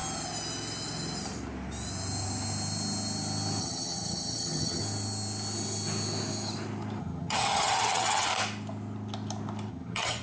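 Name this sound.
movie camera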